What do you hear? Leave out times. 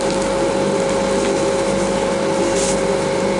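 Handling noise as a cardboard firework rocket is turned over on cloth.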